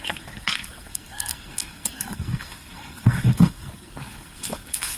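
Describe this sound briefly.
Irregular clicks and knocks of plastic and metal parts as an electric planer is handled and taken apart: the housing, motor plate and loose screws knocking against each other and the table.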